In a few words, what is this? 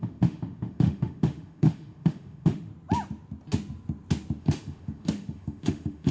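drum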